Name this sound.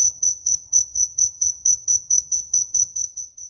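cricket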